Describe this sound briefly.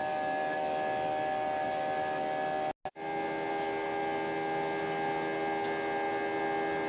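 Jet airliner engines running steadily, heard from inside the cabin: a loud, even whine of several held tones over a rushing hiss.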